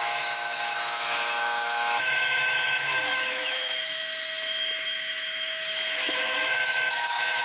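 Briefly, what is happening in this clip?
Wood lathe running with a 3/8-inch bowl gouge cutting a spalted beech blank: a rasping hiss of the cut over the steady hum of the motor.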